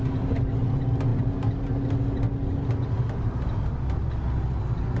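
Inside a car's cabin while driving on wet roads in heavy rain: steady low rumble of engine and tyres, with frequent sharp ticks and a steady hum that stops about two and a half seconds in.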